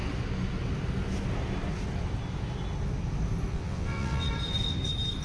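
Steady rumble of street traffic, with a vehicle horn sounding briefly about four seconds in.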